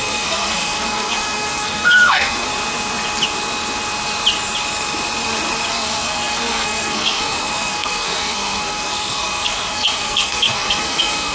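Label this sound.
deer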